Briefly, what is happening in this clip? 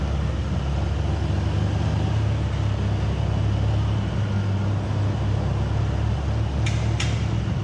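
Steady low drone of a vehicle's engine and road noise while driving.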